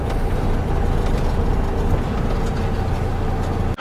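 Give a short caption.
Motorhome's engine and tyres heard from inside the cab as a steady low rumble while it creeps across grass.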